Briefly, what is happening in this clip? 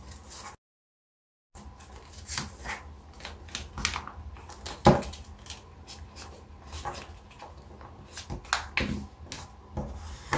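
Sheet of origami paper rustling and crinkling under the fingers as it is folded and creased, in many short irregular crackles over a faint low hum.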